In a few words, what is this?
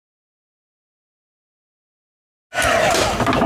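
paper handling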